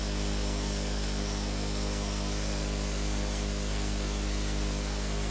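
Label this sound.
electrical hum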